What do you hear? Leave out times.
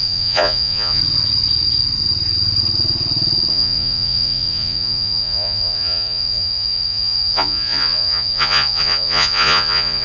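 Steady, high-pitched insect drone, like crickets.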